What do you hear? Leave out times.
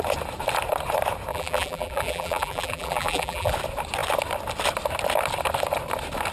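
A camera strapped to a dog's harness jostling as the dog walks along a dirt trail. It makes a steady stream of irregular clicks, knocks and scraping.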